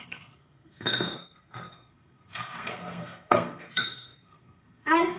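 Glass marbles and a stone dropped into small stainless steel cups of water, about five sharp clinks, each with a brief metallic ring.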